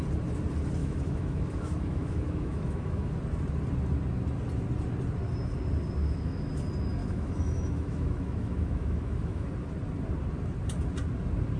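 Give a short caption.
Coach engine and road noise heard from inside the cabin.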